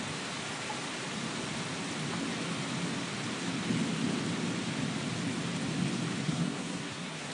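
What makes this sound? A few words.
thunderstorm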